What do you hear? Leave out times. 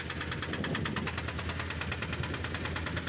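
Caterpillar 320L hydraulic excavator's diesel engine running steadily with a rapid, even pulsing. Its note dips and recovers briefly a couple of times.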